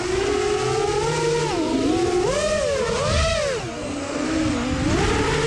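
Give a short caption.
Motors and propellers of a 7-inch FPV quadcopter whining, the pitch swooping up and down again and again as the throttle changes.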